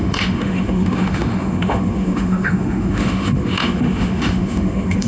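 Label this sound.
room tone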